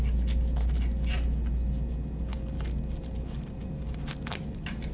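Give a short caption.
Light handling noise: scattered small clicks and rustles as a hand-held perfboard circuit and its thin wires are turned and moved, over a steady low hum.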